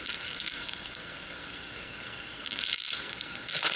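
Beads and gold-tone metal bead caps and chain of a multi-layer beaded necklace clicking and rattling against each other as it is handled, in three short bursts: just after the start, around three seconds in and just before the end.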